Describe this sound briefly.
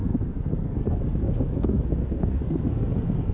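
Steady low rumble of road and wind noise from a car being driven.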